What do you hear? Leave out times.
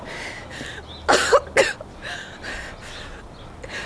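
A person coughing and gasping in short, harsh outbursts.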